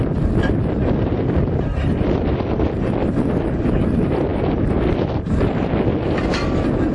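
Steady wind buffeting on the microphone, over a steam traction engine hauling a trailer of logs at a slow pace.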